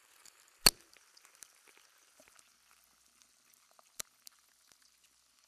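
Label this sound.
melting ice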